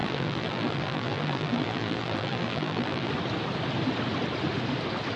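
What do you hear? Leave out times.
The Virgin River flowing: a steady, even rush of moving water.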